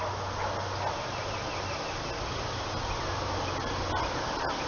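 Crazy Crawler topwater lure gurgling and paddling steadily across a calm pond surface as it is reeled in.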